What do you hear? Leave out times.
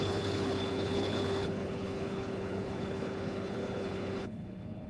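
Fendt Favorit 818's six-cylinder turbo diesel working hard pulling a four-furrow plough, loud and steady with a high whine over the engine.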